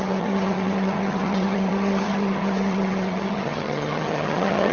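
Scania K230UB single-deck bus heard from inside the passenger cabin, its engine and driveline running with a steady low hum. About four seconds in the tone changes and a higher whine comes in as the bus pulls on.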